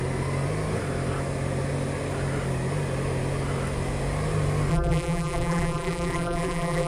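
Motorcycle engine running at low speed under a steady haze of wind and road noise, its pitch shifting slightly now and then as the bike filters between slow-moving cars.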